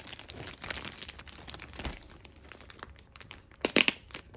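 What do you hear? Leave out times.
Clear plastic wrapping crinkling as it is handled and picked open.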